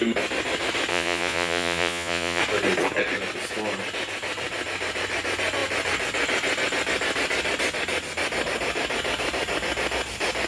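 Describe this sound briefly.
Steady night chorus of insects: a dense, raspy, rapidly pulsing buzz that holds at an even level.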